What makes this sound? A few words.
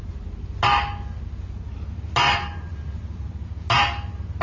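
bearing puller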